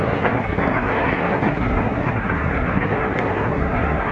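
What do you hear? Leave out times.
Strong wind rushing over the microphone in a steady, loud, unbroken roar of noise.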